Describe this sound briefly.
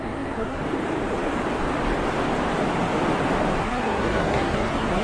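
Fast river current, swollen by high spring water, rushing around a kayak: a steady, loud rush of moving water.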